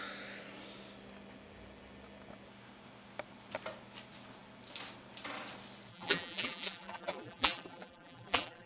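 Scattered taps, clicks and short scratchy strokes, with a brief swish at the start and two sharp knocks, the loudest sounds, near the end.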